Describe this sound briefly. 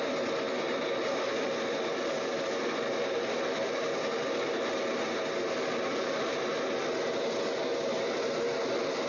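Sievert propane torch burning into a thermalite-block gas forge, a loud, steady rush of flame that holds even throughout. The forge is at working heat, bringing a steel file to red heat for annealing.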